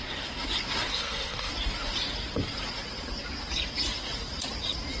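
Forest ambience: a steady high drone of insects such as crickets, with scattered short bird chirps. Two sharp clicks, about two and a half seconds in and again near the end, are the loudest sounds.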